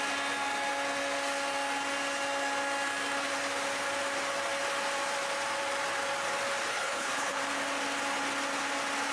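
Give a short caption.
Biodiesel cog-railway locomotive coming down the mountain: a steady mechanical drone and whine with a few held tones.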